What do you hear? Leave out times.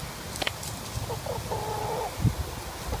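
Chickens clucking and calling: a few short clucks.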